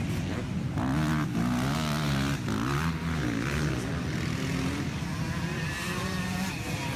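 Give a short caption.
Several motocross dirt bikes, with a quad among them, running on a dirt track. Their engines rev up and down over one another, the pitch climbing and dropping again and again as riders work the throttle and shift through the jumps and turns.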